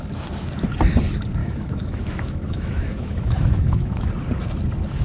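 Wind buffeting the microphone over water around a kayak, a steady low rumble that swells around three and a half seconds in, with a few light knocks about half a second in.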